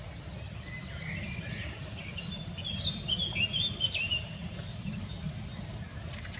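A wild songbird singing, with a quick run of short chirping notes in the middle, over a steady low rumble. A few faint clicks near the end.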